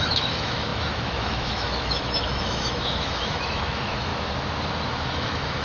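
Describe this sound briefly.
Outdoor ambience.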